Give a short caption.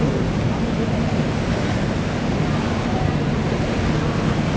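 Steady rush of churning sea water around the hull and tender, with a faint low hum underneath.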